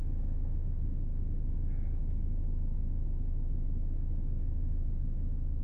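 Steady low rumble of vehicles in street traffic.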